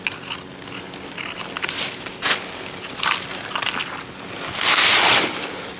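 Dry leaf litter and debris of a debris hut crackling and rustling as someone moves through it. There are scattered short crackles, then one louder, longer rustle about five seconds in.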